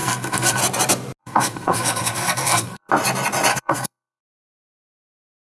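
Pen scratching in quick handwriting strokes, in three runs of about a second and a half or less with short breaks between them and a brief last stroke, stopping about three and a half seconds in.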